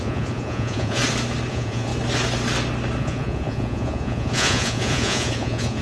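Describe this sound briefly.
Steady low hum with scattered soft rustles and clicks of kitchen items being handled, such as a bread bag being opened and bread taken out.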